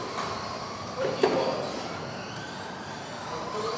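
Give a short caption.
Electric 1:10 RC buggies racing on a carpet track, their motors whining and the pitch rising and falling as the cars throttle up and slow for corners.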